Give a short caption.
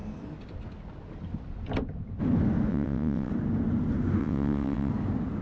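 Wind and breaking waves rushing around a sailing yacht at sea, with wind buffeting the microphone.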